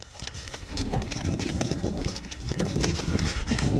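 Feet scuffing and running on a dirt football pitch, with sharp clicks and taps of shoes and ball. From about a second in, a low rumble of wind on the microphone runs underneath.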